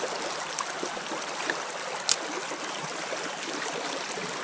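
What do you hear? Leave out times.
Shallow, rocky stream running: a steady rush of water.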